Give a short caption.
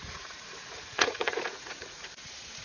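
Steady hiss of rain falling on wet paving stones.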